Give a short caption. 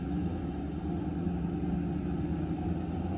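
Drag motorcycle engines idling steadily, slowly growing a little louder.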